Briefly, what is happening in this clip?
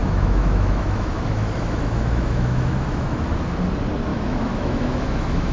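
Distant road traffic: a steady low rumble of vehicles.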